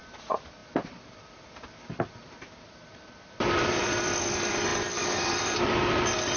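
Four sharp wooden knocks as wooden pieces are set down on a workbench. About three seconds in, a table saw starts running steadily with a faint hum, its blade working on a segmented wooden cylinder held in a jig.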